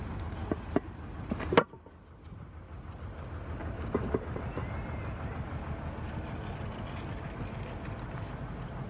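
Outdoor city ambience: a steady low rumble, likely distant traffic, with faint voices. A sharp crack about one and a half seconds in, after which the sound drops away and swells back.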